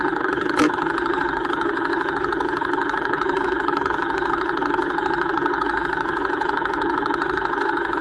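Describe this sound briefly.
Harley-Davidson Street Rod 750's V-twin engine idling steadily.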